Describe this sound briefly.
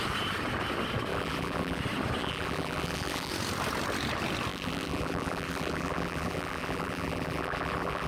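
Riding on a motorcycle: small motorbike engines running steadily amid continuous road and wind noise.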